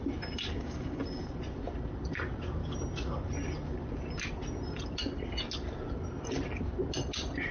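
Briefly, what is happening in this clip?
Eating at the table: utensils clinking against a dish now and then, with faint chewing between.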